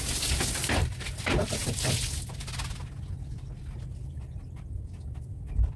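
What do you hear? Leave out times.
Water spraying from a garden hose onto a sand floor bed.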